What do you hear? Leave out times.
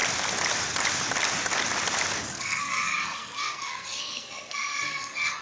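Crowd cheering.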